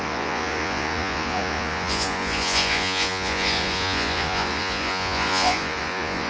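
Hot water poured from a stainless-steel saucepan onto loose green tea leaves in a steel bowl. The pouring is faint, starts about one and a half seconds in and lasts about three and a half seconds.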